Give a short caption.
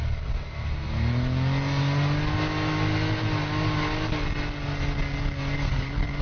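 Can-Am Maverick X3 side-by-side's turbocharged three-cylinder engine driving off-road, heard from the cockpit, its pitch climbing and dropping again several times as the throttle is opened and eased off.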